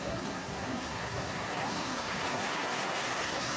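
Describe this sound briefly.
Small waves breaking and washing up onto a sandy beach: a steady surf hiss that swells a few times as each wave comes in.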